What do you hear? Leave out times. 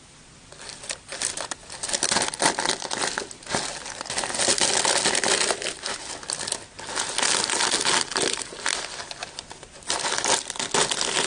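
Dry, brittle curled shavings crushed with a wooden pestle in a plastic tub, giving a dense crackling crunch in repeated bunches.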